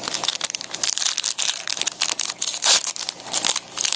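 Foil trading-card pack wrappers crinkling and tearing as a pack is handled and opened, a run of irregular crackles.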